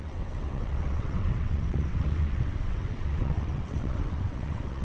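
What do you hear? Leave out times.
Steady low rumble of wind on the microphone over the wash of ocean surf.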